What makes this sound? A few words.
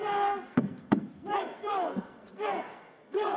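cheerleaders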